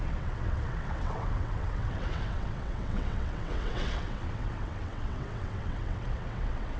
Utena, Lithuania, building renovation
Building renovation works
Utenos rajono savivaldybė, Utenos apskritis, Lietuva, 10 August 2021